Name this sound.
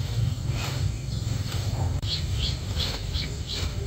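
outdoor ambience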